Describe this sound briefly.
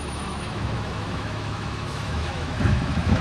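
Garbage truck's diesel engine running steadily, a low hum.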